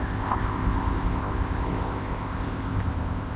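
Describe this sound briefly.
Steady city-street traffic noise: cars passing with a continuous low rumble.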